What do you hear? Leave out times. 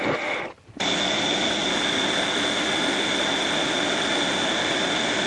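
Metal lathe running, its spindle and drive giving a steady mechanical whir while a steel bar turns in the chuck.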